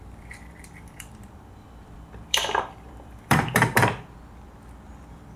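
Eggs being cracked into a frying pan: a short crackle about two and a half seconds in, then a quick run of sharp clicks and taps about a second later.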